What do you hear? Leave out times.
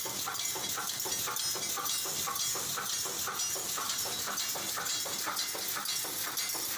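DP-AW-1200H automatic pneumatic chicken cage mesh welding machine running: a rapid, regular clatter of feed and weld strokes over a steady hiss.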